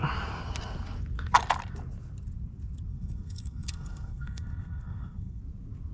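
Close handling of fishing tackle: a brief rustle, then a few sharp clicks of a metal snap swivel being opened and clipped onto a soft plastic lure, followed by scattered small ticks, over a steady low rumble.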